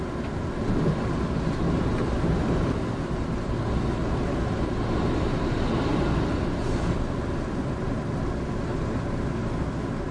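Cabin noise of the Kintetsu Aoniyoshi limited express train running slowly: a steady low rumble of wheels on rails, with a single sharp knock about half a second in.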